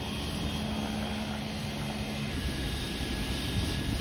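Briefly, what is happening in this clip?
Police turbine helicopters, a BK117/EC145 and an EC135, running with their rotors turning, in several cut-together clips.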